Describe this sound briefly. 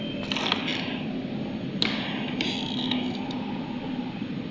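A few separate clicks and scrapes of equipment being handled, over a steady low hum.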